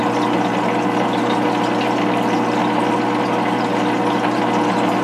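Aquarium pump humming steadily, a low electrical buzz with a faint hiss of moving water over it.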